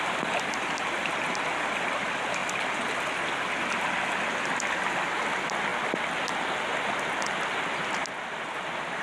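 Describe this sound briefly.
Floodwater running in a shallow sheet over a road surface: a steady rushing hiss of flowing water, with scattered sharp clicks.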